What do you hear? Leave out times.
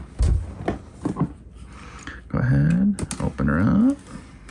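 Irregular clicks and crinkles of plastic shrink-wrap being worked at with a retractable utility knife to open a board game box.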